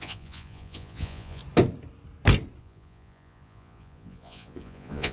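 Two loud thumps less than a second apart, a car door or lid on a 1972 Plymouth Valiant being shut, then a lighter knock near the end.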